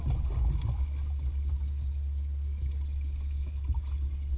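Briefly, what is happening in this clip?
Boat noise: a steady low rumble with faint water sounds.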